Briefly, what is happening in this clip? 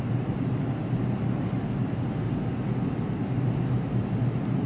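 New York City subway train running steadily through a tunnel: a constant loud rumble of wheels and running gear on the rails, with a few faint high squeaks.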